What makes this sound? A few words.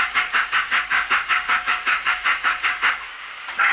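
starter solenoid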